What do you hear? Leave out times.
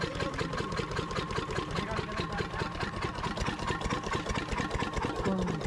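12 hp single-cylinder diesel irrigation pump engine running steadily, its firing strokes coming in an even, rapid beat throughout.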